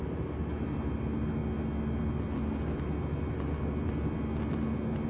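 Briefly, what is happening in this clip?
Jet airliner in flight heard from inside the passenger cabin: a steady engine and airflow drone with a constant low hum.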